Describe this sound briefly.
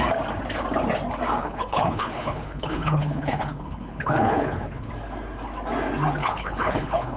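Water sloshing and splashing unevenly as someone wades through the flooded tunnel's ochre-laden mine water, in irregular surges.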